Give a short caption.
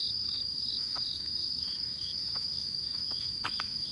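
Night insects calling: one continuous high, shrill trill, with runs of quick pulsed chirps just below it that come and go, and occasional soft clicks.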